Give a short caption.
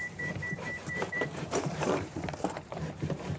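A utensil stirring wet cake-batter ingredients (eggs, sugar, oil) by hand in a mixing bowl, with irregular scrapes and knocks.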